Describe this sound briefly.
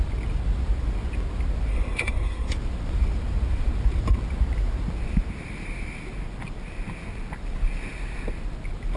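Water lapping and splashing around a kayak hull, over a low rumble, with a few sharp knocks of handled gear.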